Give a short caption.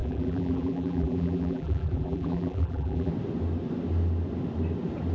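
Cabin drone of a turboprop airliner's engines and propellers, heard from inside the cabin: a steady low hum with a throb that swells and fades.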